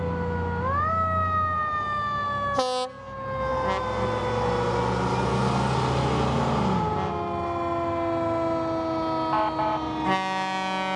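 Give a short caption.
Heavy trucks' air horns blast several times in a row. Diesel engines rumble past.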